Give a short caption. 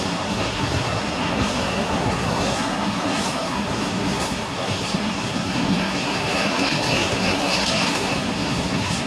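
A freight train's empty container flat wagons rolling past at speed, the wheels rumbling and clattering steadily over the rails.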